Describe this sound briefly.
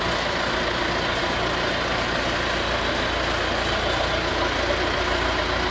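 Allis-Chalmers forklift engine running at a steady idle.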